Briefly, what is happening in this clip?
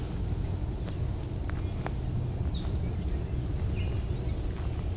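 Footsteps on wood-chip mulch, with a few short bird chirps over a steady low outdoor rumble.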